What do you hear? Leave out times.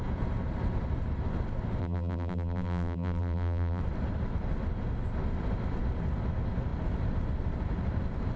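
Cab interior of a 2009 Kenworth T800 semi truck cruising on the highway: the heavy diesel engine drones steadily under a low rumble of tyre and road noise.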